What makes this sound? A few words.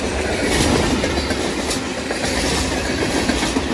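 freight train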